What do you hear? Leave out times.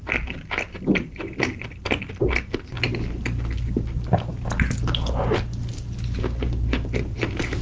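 Close-miked eating sounds of a person biting and chewing chocolate cake, with many small crunches.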